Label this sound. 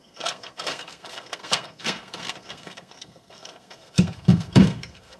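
hammer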